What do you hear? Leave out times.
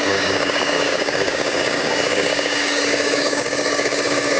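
Electric hand mixer running steadily, its wire beaters whisking fish roe and oil in a glass bowl into a tarama caviar spread.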